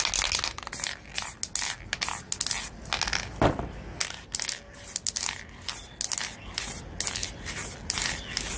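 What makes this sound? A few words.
spray can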